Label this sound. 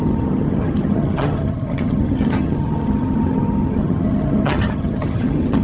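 pile driving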